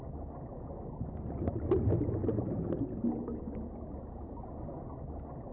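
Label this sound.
scuba bubbles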